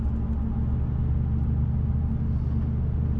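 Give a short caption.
Steady engine and road hum of a car being driven, heard from inside the cabin.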